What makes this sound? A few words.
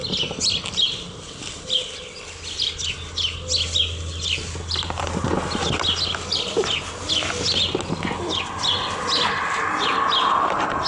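birds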